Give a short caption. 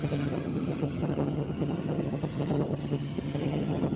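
Wind buffeting the microphone: a loud, steady low rumble that flutters irregularly.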